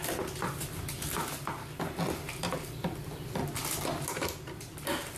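A 5/16-inch ratchet wrench clicking and clinking in short, uneven strokes as it tightens the nut that holds a turn signal housing in place.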